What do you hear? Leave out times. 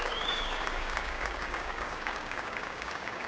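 Audience clapping steadily after a percussion ensemble piece, slowly dying away.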